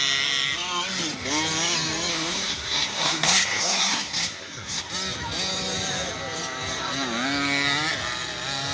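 Small two-stroke petrol engines of large-scale RC buggies revving up and backing off as the cars race, several engines overlapping, their pitch rising and falling again and again.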